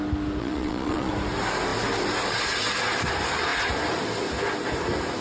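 Pet grooming blower dryer blowing air through its hose onto a wet cat's coat. A steady low hum at the start gives way to a loud, even rush of air from about one and a half seconds in.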